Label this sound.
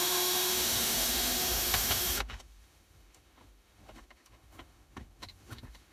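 drill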